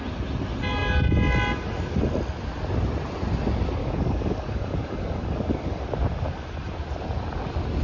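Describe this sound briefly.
City street traffic.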